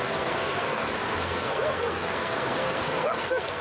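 Fast river rapids rushing steadily over rocks. A few short rising-and-falling calls sound about two seconds in and again near the end.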